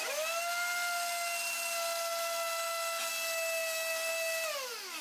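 Electric countertop blender beating egg whites: the motor starts with a quickly rising whine, runs steadily for about four and a half seconds, then is switched off and winds down in a falling whine. It is switched on again right at the end.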